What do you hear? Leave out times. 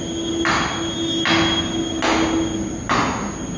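Marker pen writing on a whiteboard: about six short scratchy strokes, each starting sharply and trailing off.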